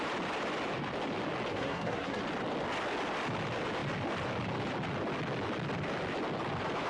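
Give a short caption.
Loud, steady roar of battle noise on an old film soundtrack.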